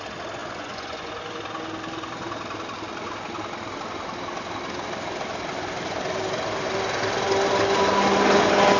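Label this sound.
diesel locomotive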